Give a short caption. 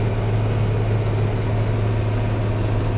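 Caterpillar Challenger MT875 tractor's diesel engine running under load, heard from inside the cab as a steady low drone that steps up and down in pitch a few times.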